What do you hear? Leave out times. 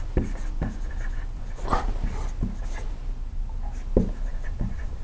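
Dry-erase marker writing on a whiteboard: a string of short, separate scratching strokes as letters are drawn out.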